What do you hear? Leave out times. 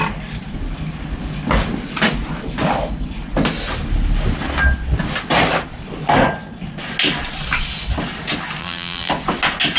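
Bicycle chain being greased while the rear wheel and drivetrain are turned: scattered irregular clicks and rattles.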